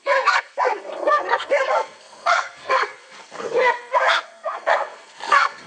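Several Leonbergers barking during rough play-fighting, short barks coming about twice a second.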